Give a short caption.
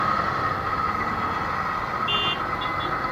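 Steady road traffic and engine noise heard from a slowly moving motorcycle passing a stopped truck.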